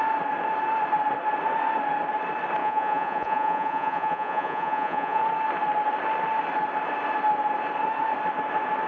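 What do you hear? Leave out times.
Powerboat's engine running at speed, heard onboard: a constant, unchanging whine over a steady rush of wind and water.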